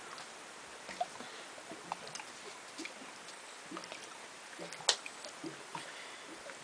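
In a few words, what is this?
climber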